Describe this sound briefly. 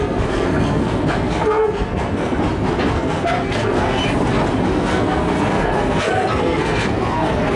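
Passenger train heard from onboard, rolling steadily along the track: a continuous running noise of steel wheels on rails with scattered clicks.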